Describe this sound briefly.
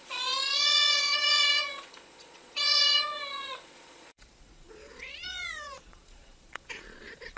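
Cats meowing: a kitten gives two long, loud meows.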